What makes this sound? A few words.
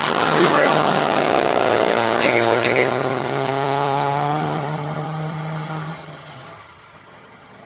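rally car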